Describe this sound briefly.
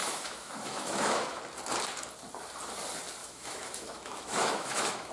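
Deer hide being pulled off a hanging carcass by hand: irregular tearing and rustling in surges as the hide peels away from the meat.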